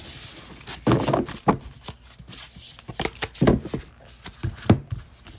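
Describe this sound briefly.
A deck of oracle cards being shuffled and handled by hand: uneven bursts of card slaps and rustling.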